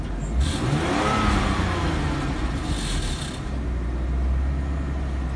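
BMW E46's 2.0-litre M52TU straight-six running at idle, heard from inside the car. About a second in there is one short rev that rises and falls back to a steady idle.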